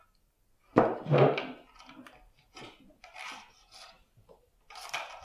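A chair scraping back from a table, sudden and loud about a second in, then several shorter scuffing and rubbing sounds as someone gets up.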